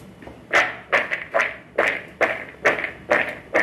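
Raw peanuts and gram flour rattling and swishing in a plastic plate as they are tossed and mixed, in a steady rhythm of about two to three strokes a second.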